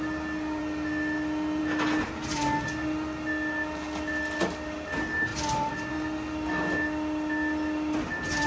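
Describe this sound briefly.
A ready-mix concrete truck running with a steady mechanical hum and a higher tone that pulses on and off.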